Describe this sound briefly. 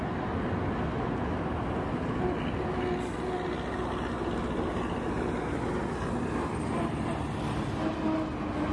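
Road traffic on a city avenue: a continuous wash of cars driving past.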